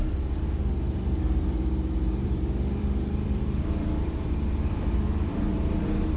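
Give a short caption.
Jeep Wrangler YJ's engine, heard from inside the cab, pulling the Jeep along an off-road trail.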